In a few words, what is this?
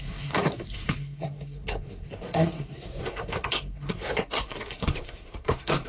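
handling noise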